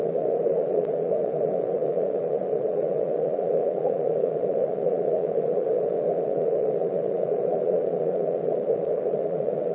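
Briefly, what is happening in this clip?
Steady, muffled rush of flowing river water recorded underwater through a GoPro's waterproof housing.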